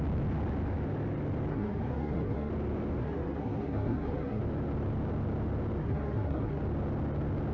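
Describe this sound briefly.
Gerle-2 open-cockpit light aircraft in flight: its propeller engine runs steadily under a heavy rush of wind across the open cockpit.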